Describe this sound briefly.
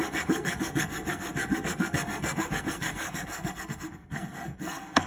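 Fine-toothed fret saw cutting a fret slot across a wooden ukulele fretboard in a slotting miter box.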